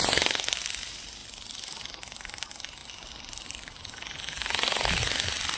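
A small RC flapping-wing bird's wings beat in a rapid rattling buzz. Wind gusts buffet the microphone, loudest at the start and again about five seconds in, and the sound drops off abruptly just before the end.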